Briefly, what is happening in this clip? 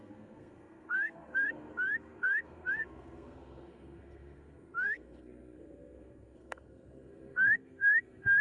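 Loud, clear whistled notes, each a short upward sweep, repeated in quick runs: five notes.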